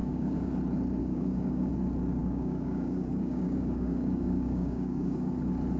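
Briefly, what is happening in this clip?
Husky motorized snow tow's engine running steadily under load while pulling a sled with two riders over snow.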